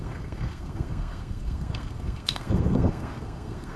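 Footsteps crunching on beach pebbles, with wind buffeting the microphone as a low rumble.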